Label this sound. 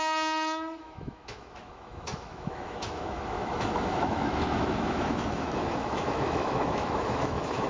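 train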